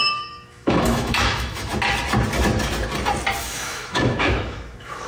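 A hammer blow on the steel front suspension rings briefly at the start, then irregular metal scraping and clunking as the stock spindle is worked loose by hand.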